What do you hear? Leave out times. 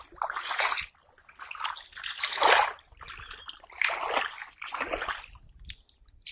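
Shallow river water splashing and sloshing in irregular swishes as a cane polo fishing trap is pressed down into it and worked by hand.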